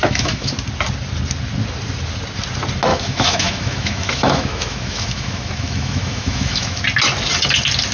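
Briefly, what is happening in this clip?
Khajoor dough pieces deep-frying in oil in a wok over a wood fire, a steady sizzle, with sharp clinks and scrapes of a metal ladle against the wok now and then.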